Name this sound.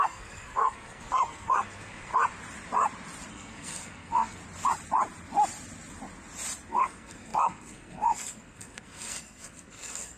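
dog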